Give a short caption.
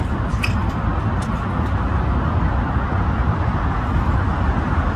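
Tennis racket hitting the ball on a hard court.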